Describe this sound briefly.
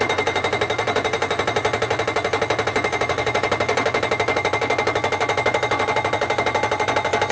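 Vermeer PD10 pile driver's hydraulic hammer pounding a steel post into the ground, with rapid, steady blows and a metallic ringing over them.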